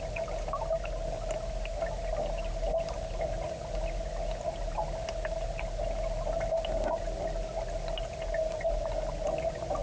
hydrophone recording of water draining back from the high tide into the sea
Sint Jacobiparochie, The Netherlands, November 2014